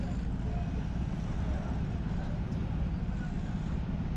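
Steady low rumble of motorcycle engines running at a crowded fuel stop, with faint voices in the background.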